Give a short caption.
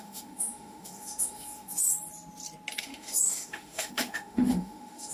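Scattered small clicks and clinks of kitchen utensils and dishes being handled.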